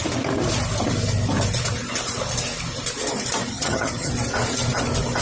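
Scattered light metal clicks and taps as a steel plate and tools are handled and fitted on an oil expeller's head. A low steady hum fades out about two seconds in.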